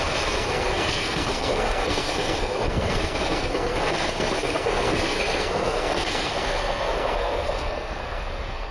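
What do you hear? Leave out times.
Amtrak passenger train passing close at speed: a loud, steady rushing rumble of the coaches, with the wheels clicking over the rails.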